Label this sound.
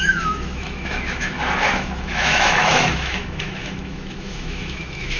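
plastic bag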